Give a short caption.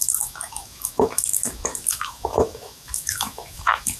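Close-miked chewing of dense, sticky yakgwa (Korean deep-fried honey cookie): a steady run of short, wet mouth clicks and smacks.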